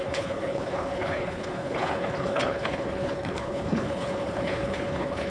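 Bucket wheel excavator's bucket wheel turning, a steady mechanical hum with scattered clanks and rattles of the buckets and spoil, and one dull thud about two-thirds of the way through.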